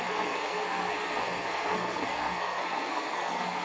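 Electric fan running steadily: an even airy noise with a faint low hum.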